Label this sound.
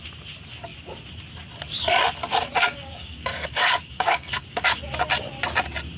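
wood rubbing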